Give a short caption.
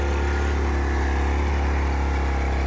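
Engine of a walk-behind two-wheel tractor (motocultor) running steadily under load as it pulls a plough through the soil.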